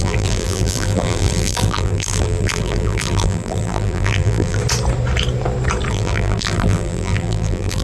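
A person chewing a mouthful of soft sweet bread roll topped with chocolate sprinkles and cheese, close to the microphone. Many small wet mouth clicks and smacks are scattered through it.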